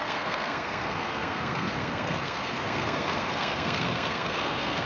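Steady rush of wind on the microphone, mixed with road noise from a Cervelo Caledonia road bike rolling along a concrete street.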